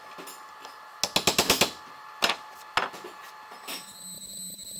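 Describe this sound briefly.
A hammer tapping wooden wedges to lock an aluminum plate into a plywood fixture, in single strikes and quick runs of taps.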